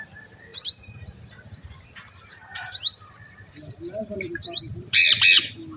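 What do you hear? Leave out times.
Alexandrine parakeets calling.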